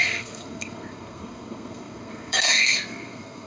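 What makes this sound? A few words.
spoon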